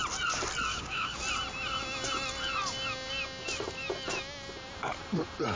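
Seagull calling: a fast run of short yelping notes, about three a second, that fades out about two and a half seconds in. A steady tone sounds beneath it through the middle.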